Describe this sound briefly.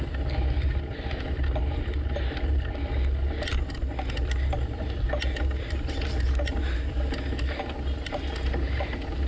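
Motorcycle riding along, heard from a camera mounted on the bike: a steady low rumble with sharp clicks and rattles scattered through it.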